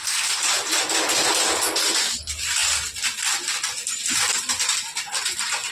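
Irregular rustling and crinkling with small clicks, from hands handling offering items, paper or plastic wrapping among them, at the sewing machine.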